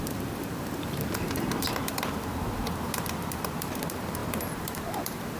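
Dry grass and twigs burning, crackling with irregular sharp pops over a low rumble; the crackling stops near the end.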